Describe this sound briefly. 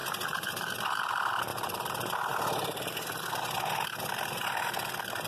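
Scroll saw running, its blade moving rapidly up and down as it cuts wooden slats along a paper pattern.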